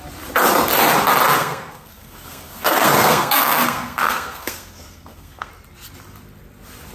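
Packing tape pulled off the roll in two long noisy strips, one about half a second in and one about two and a half seconds in, each lasting a second or more.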